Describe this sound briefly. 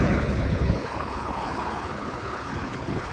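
A car driving away.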